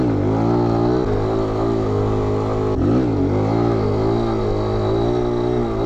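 Mini motorcycle's small single-cylinder engine revving up sharply, then held at high revs, with a brief drop in pitch and a quick climb back about two and a half seconds in, as the bike is ridden up onto its back wheel in a wheelie.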